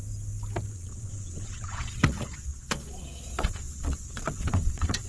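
Scattered knocks and clicks of an angler moving and handling a rod on the deck of a bass boat, the sharpest about two and three seconds in and a cluster near the end. A steady low hum and a steady high tone run underneath.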